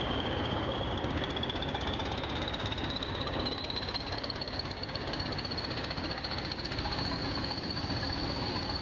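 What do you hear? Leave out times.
A pair of Class 20 diesel locomotives with English Electric eight-cylinder turbocharged engines running as they move past, a heavy clattering engine note under a high turbocharger whistle.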